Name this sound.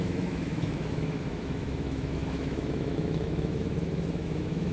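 motorcycle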